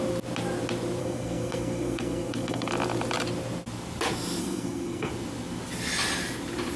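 Plastic water bottle being handled: scattered sharp clicks and a quick run of crinkling clicks in the first half, over a steady low hum. Two soft hissing sounds follow near the end.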